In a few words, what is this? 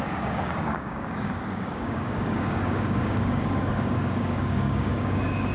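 car engine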